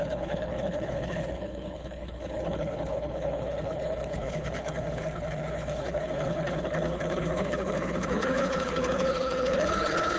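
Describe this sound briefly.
Axial SCX10 III RC crawler's 2300kv electric motor and gearbox whining as it crawls over rock.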